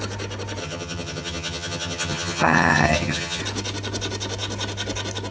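A metal coin scraping the silver latex coating off a paper scratch card in quick, continuous rubbing strokes. Briefly, about two and a half seconds in, a short voice sound rises over the scratching, louder than it.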